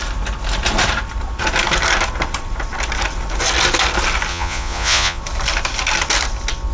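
Typing on a computer keyboard: quick runs of key clicks in several bursts, with short pauses between them.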